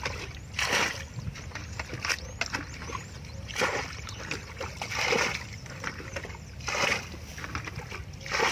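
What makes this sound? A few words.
water splashing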